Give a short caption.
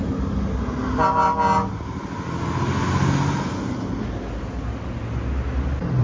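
Heavy trucks' diesel engines rumbling as they pull past.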